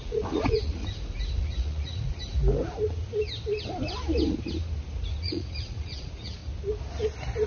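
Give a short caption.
Birds calling outdoors: several runs of short, quickly repeated low notes, with higher quick chirps over them and a low rumble underneath.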